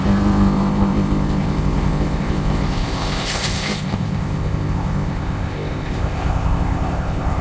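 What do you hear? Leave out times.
Diesel engines of a JCB 3DX backhoe loader and farm tractors running steadily, the engine note changing abruptly several times.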